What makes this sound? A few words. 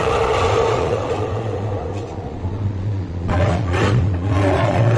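belt grinder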